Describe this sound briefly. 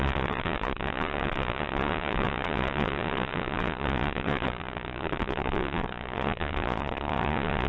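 Loud, steady electrical buzz on an analog FPV goggle DVR's audio track. Its pitch holds even as the quad's current draw swings, and it is broken by frequent crackles and brief dropouts.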